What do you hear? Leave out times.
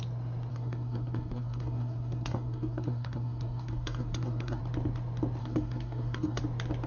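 A small plastic card scraping and clicking along the glued edge of a laptop screen bezel, worked by hand at the adhesive in an irregular run of small ticks and scratches. A steady low hum sounds underneath.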